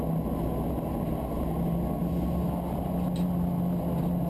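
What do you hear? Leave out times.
Turbocharged Volkswagen Corrado race car's engine heard from inside the cabin under hard racing use. Its pitch climbs and drops with gear changes and lifts off, held high for a long stretch mid-way.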